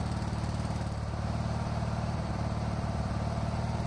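Craftsman II garden tractor's engine running steadily at a constant speed.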